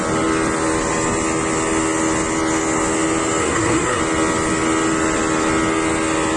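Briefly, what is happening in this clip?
Yamaha 40 hp outboard motor running steadily at cruising speed, driving a small passenger speedboat, with water rushing past the hull and wake.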